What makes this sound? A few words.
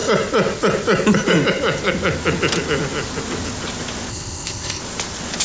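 laughter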